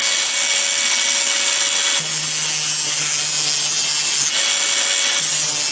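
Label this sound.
angle grinder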